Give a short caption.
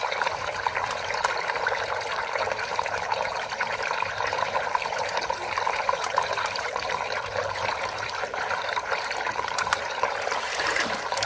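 Water swirling in a large whirlpool vortex and draining down the hole at its centre: a steady rushing and splashing water sound.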